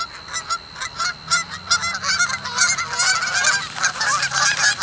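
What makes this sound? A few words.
goose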